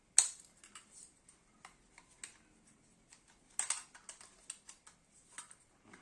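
Hard plastic clicks and small knocks of an action camera's clear waterproof case being handled, with one sharp click a little under half a second in and a quick cluster of clicks around four seconds.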